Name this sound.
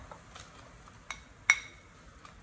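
cleaver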